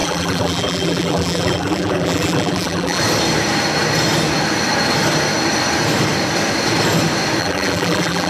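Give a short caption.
Vertical turret milling machine running and drilling into metal workpieces: a steady mechanical whir with high squealing tones from the cutting, which swell and fade as the quill is fed down.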